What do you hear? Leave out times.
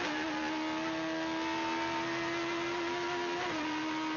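Toyota 4A-GE four-cylinder race engine in a Starlet, screaming at very high revs near 11,000 rpm. The pitch holds high, drops briefly and climbs again several times as it shifts through the gears.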